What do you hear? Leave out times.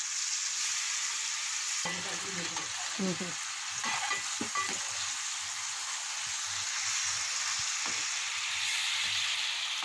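Fish pieces shallow-frying in oil in a metal pan: a steady sizzle.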